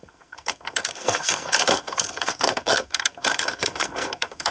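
Close handling noise: a rapid, irregular run of clicks, taps and rattles of hard plastic, starting about half a second in.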